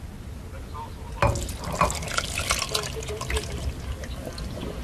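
Canned pineapple chunks and juice poured from a tin can into a crock pot: a sharp knock about one and a half seconds in, another about half a second later, then faint splashing and plopping of juice and fruit.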